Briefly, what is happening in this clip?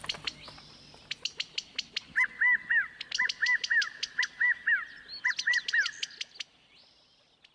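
Hooves of several horses trotting and cantering on dirt, a quick, uneven run of sharp strikes.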